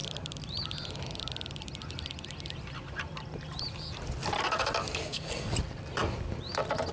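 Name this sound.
duck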